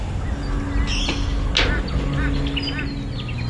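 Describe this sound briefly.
Wild birds calling and chirping in eucalypt bushland, with repeated runs of quick falling chirps.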